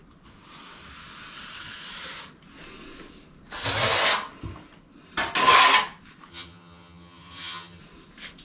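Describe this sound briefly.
Hand trowel spreading and scraping cement render across a wall in separate rasping strokes.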